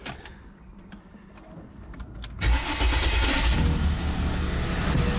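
2004 Mercedes ML350's M112 V6 engine being started: after a couple of seconds of quiet with a faint high whine, it cranks, catches with a brief flare of revs and settles into a steady idle. It is being run with Sea Foam just added to its dirty oil.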